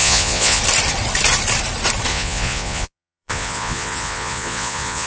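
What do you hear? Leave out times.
Thin sheets of river ice cracking and tinkling like breaking glass as they are swept over a weir, with a constant stream of small clinks over rushing water.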